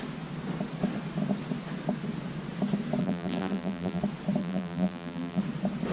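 Footsteps on old wooden attic floorboards, with many small irregular creaks and ticks and a couple of brief scrapes.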